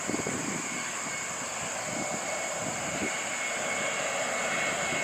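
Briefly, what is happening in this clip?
Mitsubishi (Bombardier) CRJ-700 regional jet on landing approach, its two rear-mounted turbofans whining.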